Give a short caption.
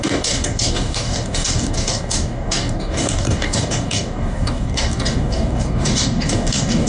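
Quilted cotton fabric and a lace zipper being handled and folded on a sewing machine bed: irregular rustling and light clicks.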